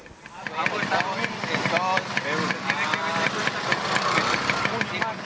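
Several people talking over one another, with an engine idling steadily underneath.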